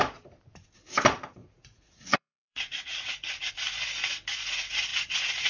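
A kitchen knife cutting through a raw carrot onto a plastic chopping board, three cuts. Then, from about two and a half seconds in, a hand-cranked rotary drum grater shredding carrot with a continuous scraping.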